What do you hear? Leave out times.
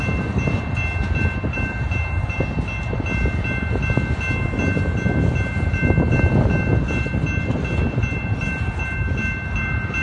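Freight train of flatcars loaded with steel pipe rolling steadily past: a continuous low rumble and rattle of wheels and cars, heavily buffeted by wind on the microphone. A steady high ringing from the grade-crossing bell runs over it.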